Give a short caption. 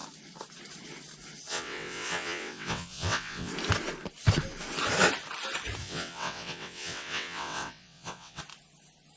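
A nitrile-gloved hand screwing a new oil filter onto its threaded mount by hand until it is hand tight.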